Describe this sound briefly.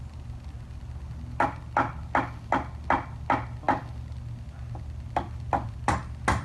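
Hammer blows on the swing set's wooden top beam and its hardware: two runs of about six quick, evenly spaced strikes with a slight metallic ring.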